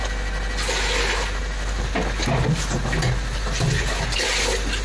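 A person eating: a handful of short, irregular slurps and mouth noises, some with a brief low hum.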